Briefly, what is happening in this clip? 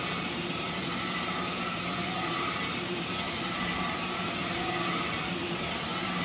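Automatic belt grinding and polishing machine running, its electric-motor-driven abrasive belt grinding the inside of a steel dish head. A steady motor hum with a few held whining tones over an even grinding hiss.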